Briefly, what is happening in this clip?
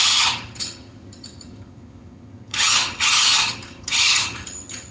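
A few short, loud, hissing bursts.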